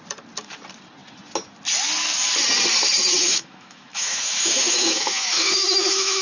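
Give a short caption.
A few metallic clinks as metal parts are handled on a steel car wheel.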